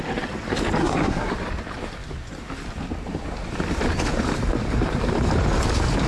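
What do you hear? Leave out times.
Mountain bike riding a dirt woodland trail: wind buffeting the microphone over the tyres rumbling on the ground, with scattered clicks and knocks from the bike rattling over bumps.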